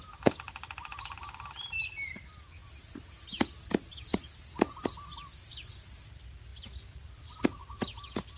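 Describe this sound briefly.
Birds calling in short repeated trills, with two longer buzzy rattles, over a low steady rumble.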